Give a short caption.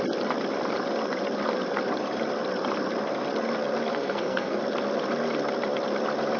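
Small boat's motor running with a steady buzz that sounds like a fly, over light splashing of water.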